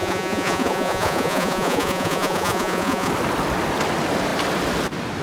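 Steady outdoor rushing noise with a few faint, scattered crunches of footsteps on a gravel dirt road. About five seconds in it drops to a quieter, even hiss.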